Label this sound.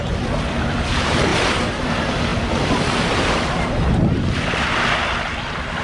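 waves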